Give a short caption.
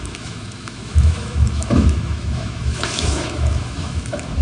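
Hands rubbing and kneading an oiled, powdered leg in a massage, palms sliding over skin in irregular scratchy strokes.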